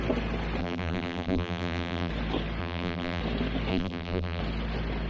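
Kubota tractor's diesel engine running steadily as it drags a land leveler through asphalt millings, with a few sharp knocks spread through. The sound cuts off suddenly near the end.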